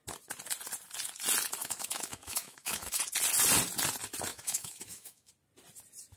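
A foil trading-card booster pack being torn open and its wrapper crinkled by hand, loudest about halfway through, then fainter rustling near the end.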